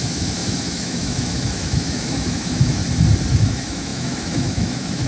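Steady background noise: a low, uneven rumble with a hiss over it, a little louder about two to three seconds in.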